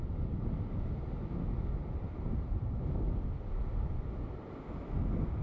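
Sea surf washing over a rock ledge, with wind buffeting the microphone; the wash eases briefly just before four and a half seconds in, then builds again.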